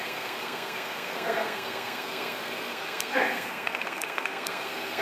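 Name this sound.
voice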